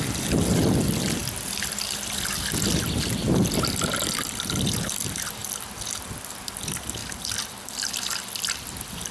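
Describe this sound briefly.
Water poured in a thin stream from a glass jug into a Thermomix's stainless-steel mixing bowl, trickling steadily.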